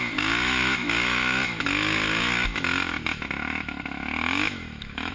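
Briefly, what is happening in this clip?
Trail motorcycle engine revving up and down while riding a rough dirt track, its pitch rising and falling again and again.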